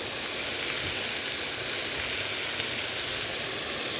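Marinated chicken pieces sizzling steadily in a hot cast-iron pan.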